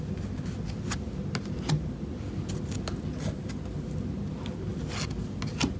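Trading cards being flicked through one at a time, each moved from the front to the back of a small stack in the hands: faint scattered clicks and short rubs of card against card.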